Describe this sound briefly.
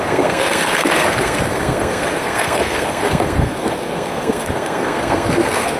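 Wind buffeting the microphone over choppy sea water slapping and splashing around a sea kayak.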